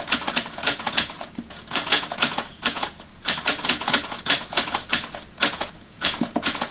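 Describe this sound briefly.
Typewriter keys striking in quick, irregular runs of clacks.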